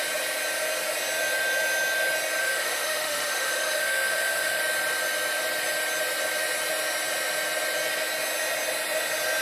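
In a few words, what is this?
heat tool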